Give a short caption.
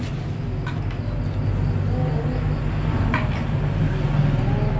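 A steady engine hum that slowly grows louder, like a motor vehicle running and drawing nearer. About five sharp clicks fall across it.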